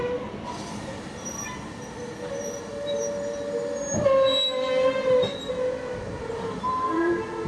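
Wheel flanges of a steam-hauled train's carriages squealing as they run round a tight curve, over the rumble of the wheels on the rails. Several shifting squeal tones come and go, loudest about halfway through.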